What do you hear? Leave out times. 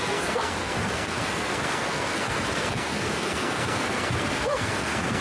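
Rapids of a rocky river rushing steadily: an even, unbroken water noise.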